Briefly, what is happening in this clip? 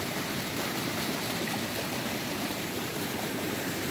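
Fast mountain stream rushing in whitewater over rocks, a steady, unbroken rush of water close by.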